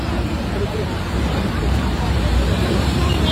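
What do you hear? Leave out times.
Inside a moving bus.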